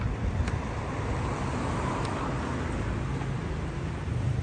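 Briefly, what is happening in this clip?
Steady background rumble of road traffic.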